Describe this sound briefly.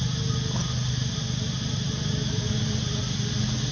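Steady, high-pitched drone of an insect chorus, unbroken throughout, over a low steady rumble.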